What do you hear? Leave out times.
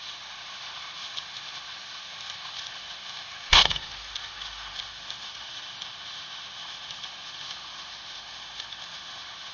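Underwater ambience picked up by a diving camera.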